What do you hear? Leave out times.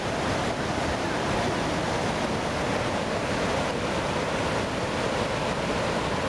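Floodwater pouring through a dam's open tainter-gate spillways into the river below: a steady, unbroken rushing roar of white water.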